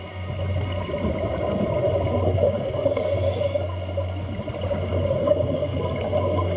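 Scuba breathing through a regulator underwater: a hissing inhalation about three seconds in and another at the very end, with bubbling exhalations between them, over a steady low hum.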